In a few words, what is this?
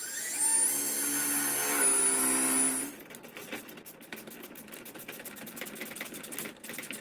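cordless drill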